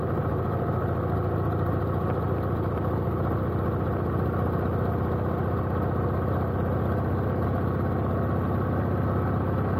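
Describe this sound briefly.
Cruiser motorcycle engine running steadily at a constant road speed, heard from the bike itself.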